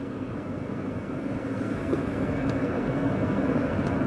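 Car running, heard from inside the cabin: a steady engine hum with road noise, growing slightly louder.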